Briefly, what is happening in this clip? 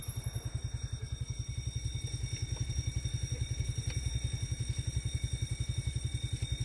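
Motorcycle engine idling close by: a steady, even, fast low throb that does not change.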